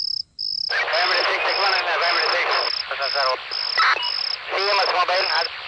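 Crickets chirping steadily, about three high chirps a second, under thin, narrow-sounding radio voice chatter that drops out for about a second near the start.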